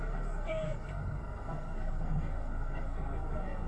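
Steady low rumble with faint, brief voices in the background.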